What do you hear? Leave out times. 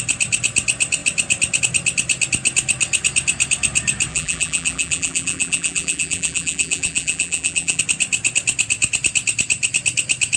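Walang kecek (belalang kerik) grasshopper calling.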